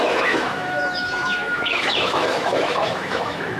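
Birds chirping in short calls, with one steady whistled note held for about a second, a little over half a second in.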